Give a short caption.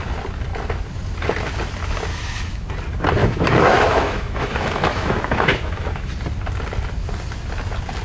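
Chick starter feed being scooped by hand from a feed bag and poured into a plastic chick feeder: irregular rustling and pouring, with a couple of sharp knocks.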